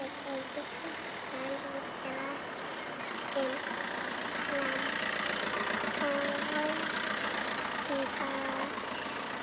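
A young girl's voice singing short wordless syllables, soft and repeated. A rushing noise swells about three and a half seconds in and fades near the end.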